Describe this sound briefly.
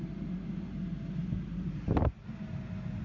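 A 2002 Ford Thunderbird's 3.9-litre V8 idling together with the climate-control fan blowing, heard from inside the cabin as a steady low hum.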